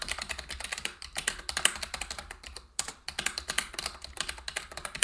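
Fast typing on a computer keyboard, a quick run of key clicks that stops just before the end.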